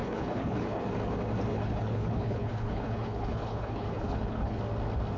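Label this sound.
wind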